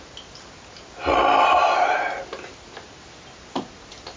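A man's long breathy sigh about a second in, followed by a small click near the end.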